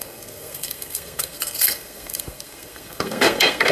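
Ghee with browned cumin seeds and freshly added asafoetida crackling and popping in a small metal ladle over the flame, with scattered light ticks. Metal clinks of the ladle and utensils, a single clink a little before halfway and a louder clatter near the end.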